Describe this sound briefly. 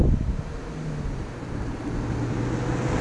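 2011 Infiniti G37S convertible's 3.7-litre V6 approaching and driving past, its engine note rising slightly in pitch and the engine and tyre noise growing louder as it nears.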